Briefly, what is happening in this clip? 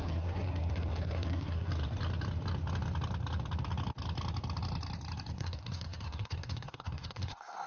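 Classic Camaro drag car's engine running loud and lumpy at idle with a dense, rapid pulsing.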